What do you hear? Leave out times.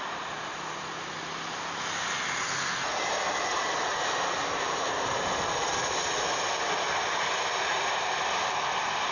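Jet airliners' turbofan engines at takeoff thrust.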